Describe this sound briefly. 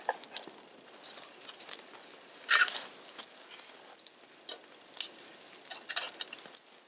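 Small fire of dry twigs and sticks crackling.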